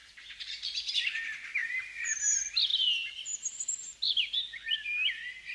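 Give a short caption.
Songbirds singing.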